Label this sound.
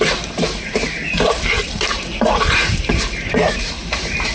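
stirring pan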